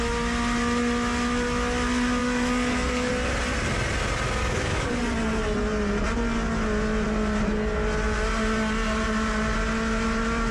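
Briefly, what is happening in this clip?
Mazda MX-5 Cup race car's four-cylinder engine heard from inside the cockpit under hard acceleration, its pitch climbing steadily through long pulls broken by a few quick gear changes.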